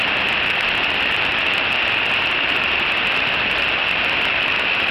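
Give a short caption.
Loud, steady rushing of a mountain stream pouring over rocks as white water and small cascades.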